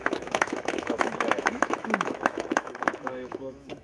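Applause: many hands clapping in quick, irregular claps that die away near the end.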